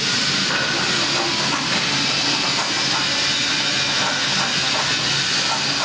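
Steady, loud hissing workshop background noise, with a few faint metallic clicks and taps as steel strut parts are handled.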